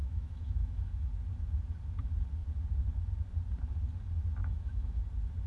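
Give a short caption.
Isuzu Trooper 4x4 driving slowly over a bumpy dirt two-track: a steady low rumble of engine and tyres, with a few light knocks and rattles as it goes over bumps.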